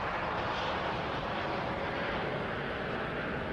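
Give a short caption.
Boeing 787 Dreamliner's GEnx-1B turbofan engines at takeoff thrust as the jet lifts off and climbs away.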